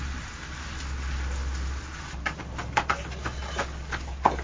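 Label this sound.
dough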